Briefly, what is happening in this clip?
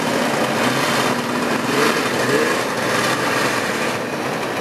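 Vintage snowmobile engines running and revving as the sleds ride past.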